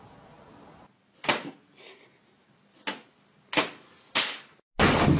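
Four sharp, short clacks spaced unevenly, about half a second to a second and a half apart. A loud, noisy sound starts abruptly near the end.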